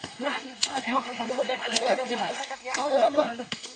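People's voices talking and calling out, with a few sharp clicks.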